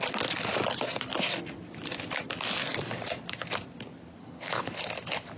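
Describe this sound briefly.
Large mass of mixed slime being squeezed and kneaded by hand, giving irregular wet squelches, pops and crackles throughout.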